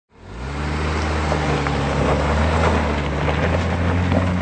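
Jeep Gladiator's engine running steadily under load as the truck crawls up a loose rocky slope, its note rising briefly as it comes in, with tyres crunching on gravel and stones.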